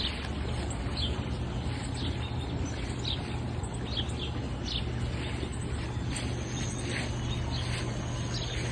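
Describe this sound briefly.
Small birds chirping.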